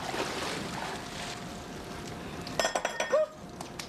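Glass clinking: a quick cluster of bright, ringing chinks about three seconds in, over a low, steady background hubbub.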